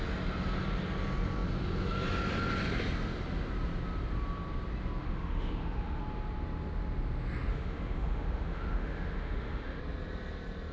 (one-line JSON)
{"title": "空軍十村, Hsinchu City - PARKING LOT", "date": "2017-09-19 18:18:00", "description": "Off hours, The garbage truck arrives at the sound, Formerly from the Chinese army moved to Taiwans residence, Binaural recordings, Sony PCM D100+ Soundman OKM II", "latitude": "24.81", "longitude": "120.97", "altitude": "21", "timezone": "Asia/Taipei"}